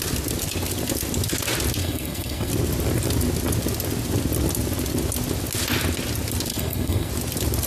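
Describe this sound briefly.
Fire crackling, with irregular sharp pops and snaps over a steady low rumble.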